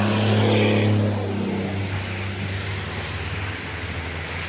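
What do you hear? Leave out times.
Cars driving through a flooded street: tyres hissing and splashing through deep standing water over the engine noise of passing traffic.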